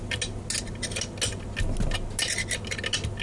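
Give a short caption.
A hex key clicking and clinking against the steel bolts of an antenna rotator's housing as they are screwed in.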